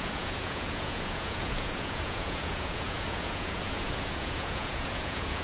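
Steady, even hiss of a light single-engine plane's cabin noise at full power on the takeoff roll, with no distinct engine tone.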